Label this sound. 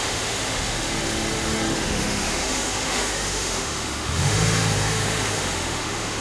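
car engine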